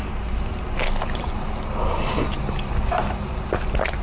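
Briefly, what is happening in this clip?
Close-miked eating sounds.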